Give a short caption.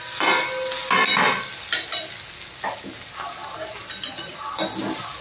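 Metal spoon stirring cooked pumpkin bhaji in a metal kadai, with a dozen or so irregular clinks and scrapes of the spoon against the pan.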